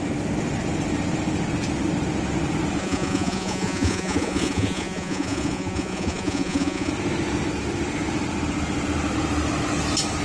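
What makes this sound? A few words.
engine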